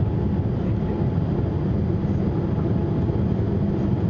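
Steady cabin noise of a Boeing 787-8 in its climb after takeoff, heard over the wing: its Rolls-Royce Trent 1000 engines and the airflow make an even, low rush.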